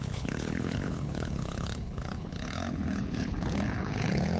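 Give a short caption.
Several sport quad (ATV) engines running and revving, their pitch rising and falling.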